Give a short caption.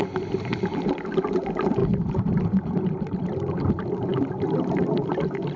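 Underwater ambience picked up by a diver's camera: a steady low rush of water noise.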